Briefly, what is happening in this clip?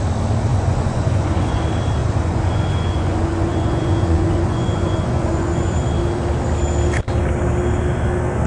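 Cessna 182T Skylane's six-cylinder piston engine running at low power in the distance as the plane rolls along the runway after landing: a steady low drone with a faint hum that rises slightly in pitch.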